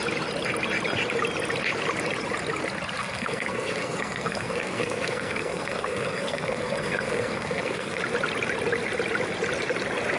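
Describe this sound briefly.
A shallow woodland stream trickling and gurgling steadily over twigs and moss.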